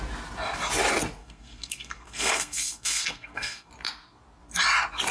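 Biting and chewing on a large molded rabbit-shaped treat: about five separate short, sharp bites spread a second or so apart.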